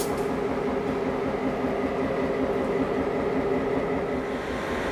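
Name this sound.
diesel locomotive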